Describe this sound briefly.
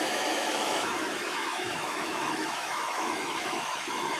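Handheld gas torch burning with a steady hiss, its flame heating a steel knife blade to red heat so that silver solder will stick to it.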